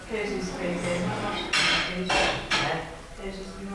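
Metal spoon clinking against a ceramic bowl three times in quick succession about two seconds in, the first clink the loudest.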